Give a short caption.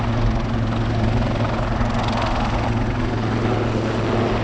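Royal Navy AW159 Wildcat helicopter hovering low: a steady loud beat of the rotors over the twin-turboshaft engines' drone.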